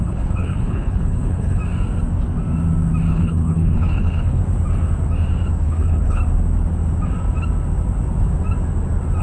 Tamsui River, New Taipei City, Taiwan - Frog calls
Frog calls, Beside the river, traffic sound
Sony PCM D50